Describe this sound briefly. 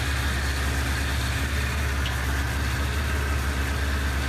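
Suzuki GSX1100S Katana's air-cooled inline-four engine idling in neutral at around 2,000 rpm, a steady even running note.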